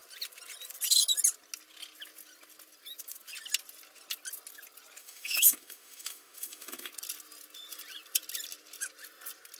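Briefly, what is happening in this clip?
Irregular metal clicks, taps and light clanks of hand tools and front-fork parts being handled on a small motorcycle, with a few louder knocks.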